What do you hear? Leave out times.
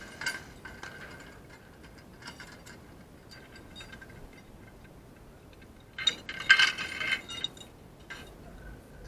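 Metal zipline hardware (carabiners and trolley fittings) clinking and clicking at the launch platform.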